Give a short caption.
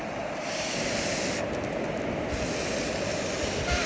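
Breath blown into the valve of a foil letter balloon to inflate it: two long hissing blows.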